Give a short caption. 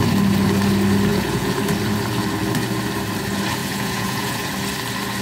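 Eggs frying in oil in a non-stick pan with chicken, red capsicum and tomato, sizzling steadily while a spatula stirs and scrapes them.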